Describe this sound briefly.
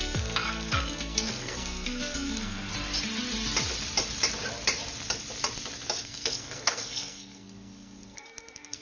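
Chopped onion, garlic and carrot slices sizzling in a hot wok while a metal ladle stirs them, scraping and clinking against the pan.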